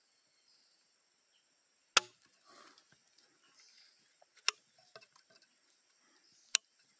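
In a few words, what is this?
clack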